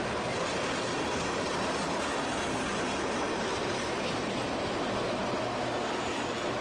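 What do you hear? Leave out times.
Freight cars of a mixed manifest train, covered hoppers and autoracks, rolling past close by: a steady, dense noise of steel wheels on rail.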